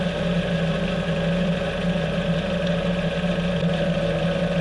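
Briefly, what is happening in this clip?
Heavy wrecker's diesel engine running steadily to power its winch as it drags a crashed dump truck off a bank.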